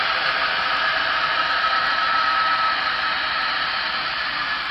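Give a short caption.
N scale model freight train rolling past on the layout: a steady hissing rattle of the cars' wheels on the track.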